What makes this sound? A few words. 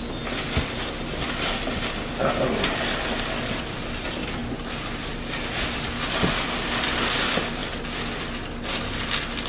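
plastic bag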